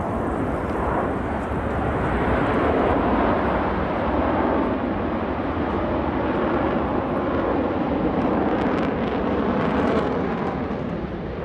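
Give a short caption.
Jet engine noise from Blue Angels F/A-18 Super Hornets passing overhead.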